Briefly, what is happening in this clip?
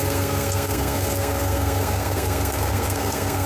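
Egg omelette frying in oil on a flat pan.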